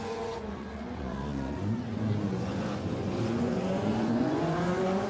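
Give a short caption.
Engines of several small cars revving up and down together as they race around a dirt figure-8 track. The pitch rises and falls over and over, with a steady low drone underneath.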